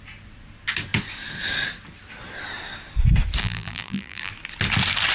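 A dull knock about three seconds in, then crinkling and rustling as crafting materials are handled near the end.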